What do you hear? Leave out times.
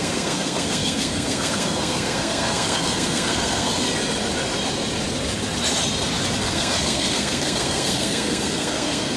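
Freight train cars rolling past at speed: a steady, loud noise of steel wheels on the rails with a few short, faint wheel squeals.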